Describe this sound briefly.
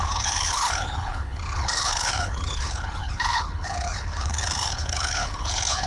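A flock of sandhill cranes calling.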